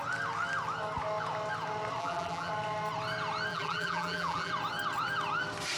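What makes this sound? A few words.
siren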